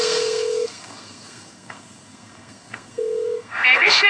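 Telephone ringback tone as an outgoing call rings through: a steady single-pitch beep about a second long, then after a gap of about two seconds a second, shorter beep near the end.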